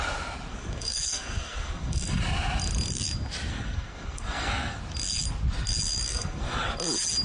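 Fishing reel being cranked in about six or seven short spurts, each with a thin whine, over a low rumble of wind on the microphone.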